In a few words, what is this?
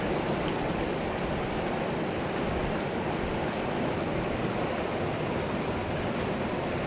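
river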